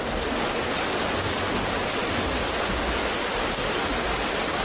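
Steady rushing and splashing of water as players swim and churn the water of a swimming pool during a water polo game, with a few faint sharper splashes over the constant wash.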